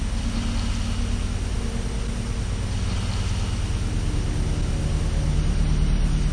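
Boat's outboard motor running steadily at low revs, a low hum that grows a little louder near the end.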